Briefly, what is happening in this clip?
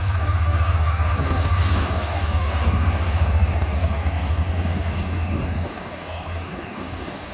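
VIA Rail passenger train with a diesel locomotive passing on the far track.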